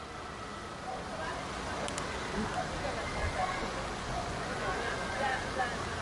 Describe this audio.
20211010 PlaçaCentreCivicParc Humans Traffic Nature Pleasant
Urban Ambience Recording at the square in front of the Baró de Viver Centre Cívic, by the playpark, Barcelona, October 2021. Using a Zoom H-1 Recorder.
Humans, Nature, Pleasant, Traffic